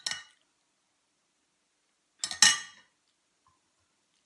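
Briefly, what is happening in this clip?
Metal cutlery clinking against dishes.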